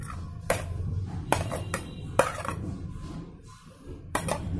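Steel spoon clinking against a plate and the rim of a stainless steel mixer jar as chopped tomato is scraped into the jar: about four sharp clinks and some lighter taps over a low steady hum.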